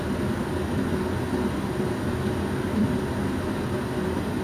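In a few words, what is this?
hum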